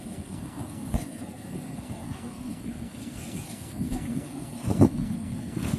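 Nylon drawstring stuff sack being handled and opened: fabric rustling with sharp clicks about half a second in and again about four and a half seconds in, over a steady low rumble.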